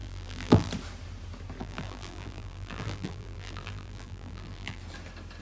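Footsteps on the floor of an RV: one heavy thump about half a second in, then faint light taps and clicks, over a low steady hum.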